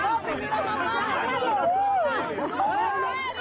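A small crowd of people all talking and calling out at once, many voices overlapping with high-pitched exclamations, as they greet and hug someone.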